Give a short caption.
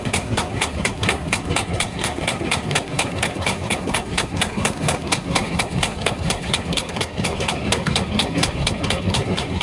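Old 7 HP single-cylinder flywheel diesel engine running steadily, driving a 4-inch borewell water pump.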